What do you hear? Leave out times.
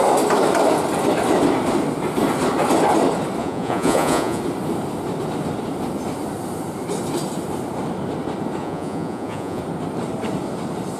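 Train running past along the platform track, its wheels clacking over rail joints with a few short, high wheel squeals.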